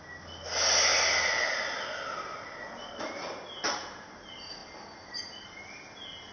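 JR East E751 series electric train at the platform as it starts to move off. About half a second in there is a hiss of air that fades over about two seconds. After that comes a low hush with faint short high tones and a few light clicks.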